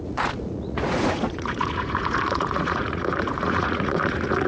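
A bowl set down on a wooden table with a short click, then liquid poured from a small jug into the bowl: a soft, trickling pour that runs for about three seconds.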